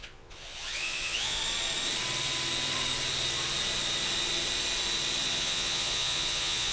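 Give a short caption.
Cordless drill drilling a 1/8-inch pilot hole through the car's trunk-lid body panel.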